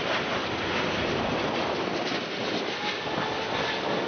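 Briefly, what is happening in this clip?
Boeing 777 freighter's GE90 turbofan engines on landing approach, passing low overhead.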